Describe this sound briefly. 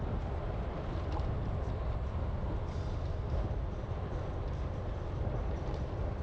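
Bicycle riding along: steady wind rumble on the camera's microphone, with tyre and road noise.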